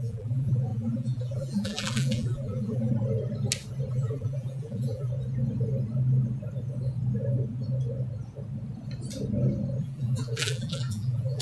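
A low, steady hum fills the room, with a few brief rustles and clicks as the pages of a book are handled.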